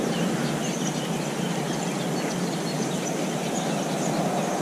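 Steady, faint outdoor background noise with a few faint bird chirps.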